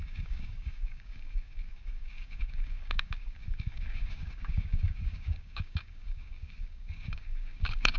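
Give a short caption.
2017 Yeti SB5 full-suspension mountain bike rolling along a dirt trail: a constant low rumble of tyres on dirt and rushing air, with a steady hiss and a few sharp clicks and rattles from the bike scattered through.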